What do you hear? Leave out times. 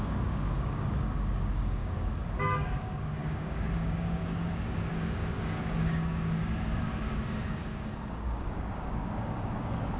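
Street traffic: a steady rumble of passing vehicles.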